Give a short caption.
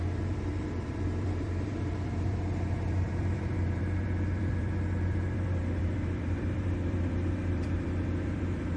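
Volvo EC460BLC excavator's diesel engine, heard from inside the cab, running with a steady low hum.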